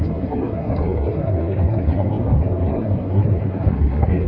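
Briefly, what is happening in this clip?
Underwater ambient noise picked up by a submerged camera's microphone: a steady low rumble and slosh of moving water, with a few faint ticks now and then.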